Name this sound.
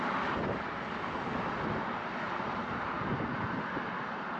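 road traffic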